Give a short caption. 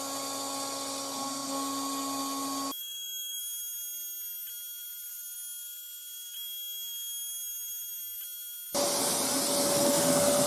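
DIY CNC router spindle with a 4 mm end mill running steadily while milling a pass in MDF, a stack of steady tones.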